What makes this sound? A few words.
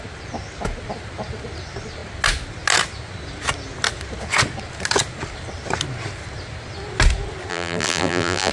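bamboo knocking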